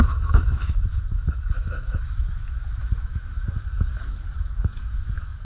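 Wind rumbling on the microphone, with water noise from a small boat moving through the water and a faint steady hum.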